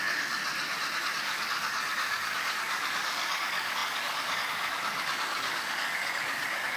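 OO gauge model train running on garden track, the locomotive's motor and the wheels on the rails making a steady running sound.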